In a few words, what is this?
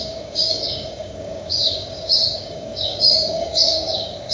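pencil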